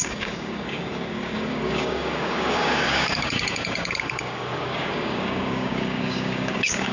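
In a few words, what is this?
vehicle engine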